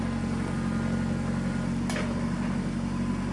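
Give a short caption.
Kubota compact tractor's diesel engine running steadily at an even speed.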